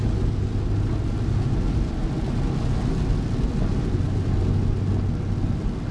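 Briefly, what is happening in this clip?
Steady low drone of a car driving along a wet road, heard from inside the cabin.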